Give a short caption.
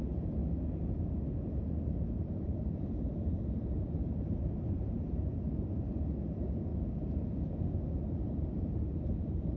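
Airbus A320 in its climb after takeoff, heard from inside the cabin: a steady low rumble of engines and airflow that holds an even level throughout.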